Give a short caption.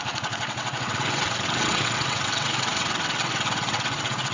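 Hero Passion Pro motorcycle's single-cylinder four-stroke engine idling with a fast, steady rattle, which the mechanic puts down to a loose timing chain.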